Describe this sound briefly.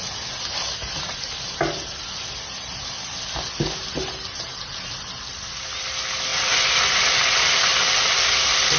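Food sizzling in hot oil in a pan, with several sharp knocks of a utensil against the pan.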